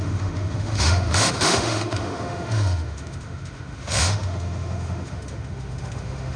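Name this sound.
engine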